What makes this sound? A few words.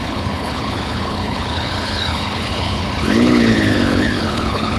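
motorcycle engine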